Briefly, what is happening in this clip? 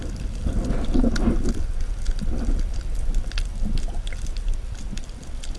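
Muffled underwater sound picked up by a camera in a waterproof housing: a steady low rumble with scattered knocks and gurgling bursts.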